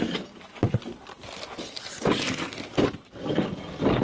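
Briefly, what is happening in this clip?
Camping gear being handled.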